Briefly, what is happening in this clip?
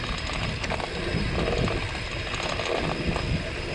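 Bicycle under way: rapid mechanical clicking from the drivetrain over a steady low rumble of the ride.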